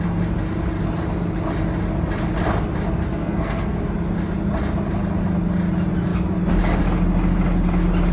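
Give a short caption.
Scania OmniCity N230UD double-decker bus heard from the upper deck on the move: a steady five-cylinder diesel drone with frequent rattles and knocks from the bodywork and fittings.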